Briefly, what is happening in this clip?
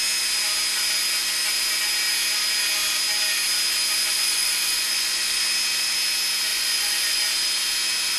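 Dremel rotary tool with a small wire-brush wheel running at a steady high speed, brushing light tarnish off the threads of a small screw.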